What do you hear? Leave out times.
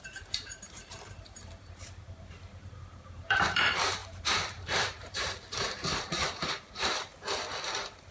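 Dry fried boondi and steel utensils clattering in a stainless steel bowl.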